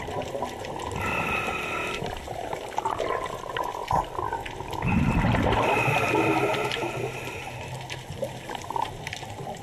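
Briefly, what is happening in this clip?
Scuba diver breathing through a regulator underwater.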